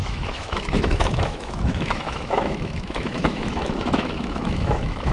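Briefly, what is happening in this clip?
Mountain bike riding along a dirt trail: tyres rolling over the ground and the bike rattling and knocking over bumps, with wind buffeting the microphone.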